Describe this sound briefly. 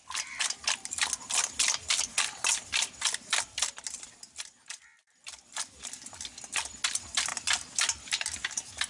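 A hand rubbing and tossing raw duck meat with turmeric and salt in a stainless steel colander.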